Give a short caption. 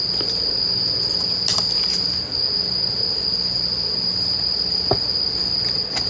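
A cricket's steady high-pitched trill runs throughout. Faint clicks and rustles of cards and plastic sleeves being handled sound over it.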